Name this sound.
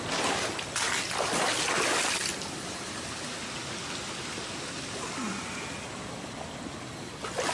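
crow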